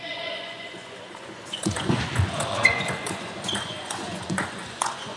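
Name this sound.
table tennis ball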